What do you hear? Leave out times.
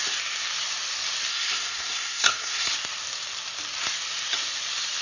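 Chicken, onion and green pepper sizzling in a stainless steel pan as they are stir-fried, with a metal spatula scraping and clicking sharply against the pan a handful of times.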